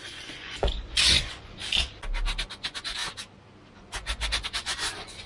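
Handling noise from a plastic motor mount and an EPP foam fuselage rubbing and scratching against each other under the hands. There is a louder scrape about a second in, and two runs of quick clicks in the second half.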